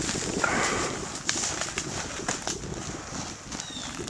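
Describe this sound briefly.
Snow crunching and the vinyl of an inflatable snow tube scuffing and rubbing as it is dragged across the snow and lifted, with scattered small knocks and a couple of faint short squeaks.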